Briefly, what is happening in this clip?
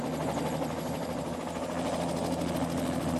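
Bell 206 JetRanger helicopter running on the ground with its rotors turning. A steady turbine whine from its Allison 250 turboshaft sits over the rotor noise, and the whine rises slowly in pitch as the engine comes up to speed.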